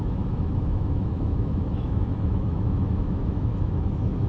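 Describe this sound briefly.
Steady road rumble of a car driving at speed, heard from inside the car, with a deep low rumble.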